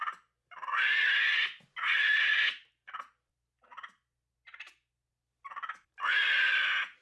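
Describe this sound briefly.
Monkey chattering angrily.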